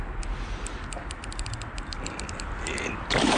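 Sharp, irregular clicking from a spinning reel as a hooked carp is played. About three seconds in, a loud splash as the carp thrashes in the landing net at the water's surface.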